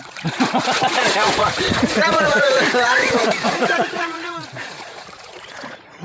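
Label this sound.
water splashing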